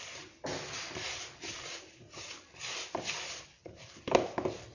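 A hand kneading a soft, sticky semolina and coconut dough in a bowl: a run of squishing, rubbing strokes, about one or two a second, with one sharper stroke near the end.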